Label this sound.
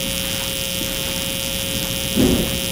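electrical hum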